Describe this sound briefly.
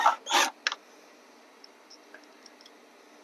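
Cordless drill driving screws through an iron pipe flange into a soft wooden shelf board.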